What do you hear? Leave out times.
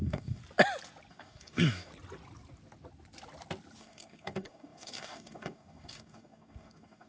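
Wind buffeting the microphone and water around a small wooden outrigger boat adrift at sea.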